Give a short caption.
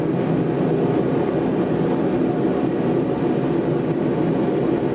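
Forge running steadily.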